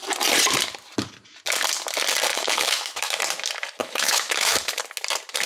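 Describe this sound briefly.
Foil blind-box bag handled and crumpled in the hands.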